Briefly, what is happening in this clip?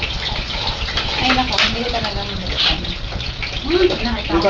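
Indistinct voices of people talking over a steady background hiss.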